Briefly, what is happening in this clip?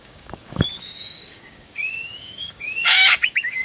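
White-rumped shamas calling.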